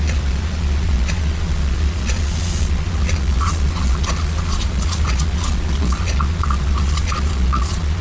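Plastic spoon stirring lye solution in a plastic pitcher: faint, irregular scraping and clicking against the sides, over a low steady hum.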